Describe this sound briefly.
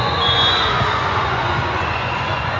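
Din of a large indoor volleyball hall: many voices and crowd chatter echoing, with short high squeaks of shoes on the sport court and ball contacts through a rally.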